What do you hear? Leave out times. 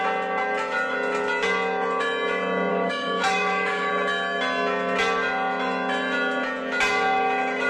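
Church bells of a five-bell ring tuned in G, played as a 'grossa accompagnata'.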